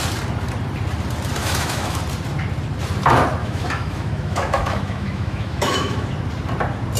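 A handful of short knocks and clatter from objects being handled, about six in all, the loudest about three seconds in, over a steady low hum.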